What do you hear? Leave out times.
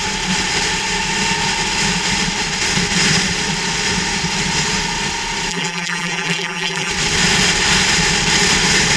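Racing kart engine running hard, heard from the kart itself.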